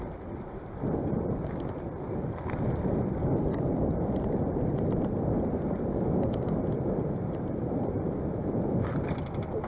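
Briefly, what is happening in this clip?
Wind rushing over the microphone of a bicycle-mounted camera, with tyre and road noise from the ride.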